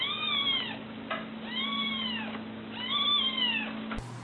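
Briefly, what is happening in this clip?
Kittens mewing, clip after clip.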